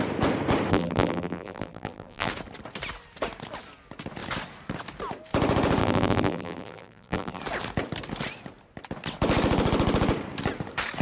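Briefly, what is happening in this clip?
Firefight gunfire.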